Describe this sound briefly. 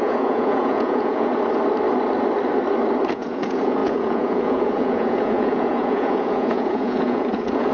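Playmobil toy train's small electric motor and gears whirring steadily as it runs along the track, with a few light clicks from the wheels on the rails.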